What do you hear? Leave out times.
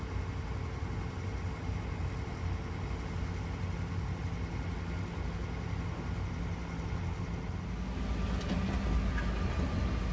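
Heavy road-building machinery running: the steady low diesel rumble of an asphalt paver and a tandem road roller laying tarmac.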